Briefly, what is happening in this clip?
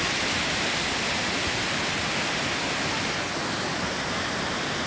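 Waterfall pouring onto rocks: a loud, steady rush of falling water and spray.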